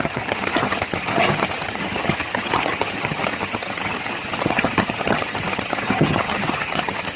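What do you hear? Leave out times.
Steady rain falling.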